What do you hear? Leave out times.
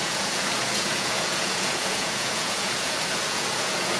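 Portable gas stove burner running under an aluminium pot of udon, a steady rushing hiss while the water heats for simmering the noodles.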